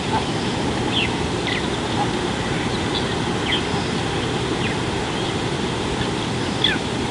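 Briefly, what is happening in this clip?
Wild birds calling.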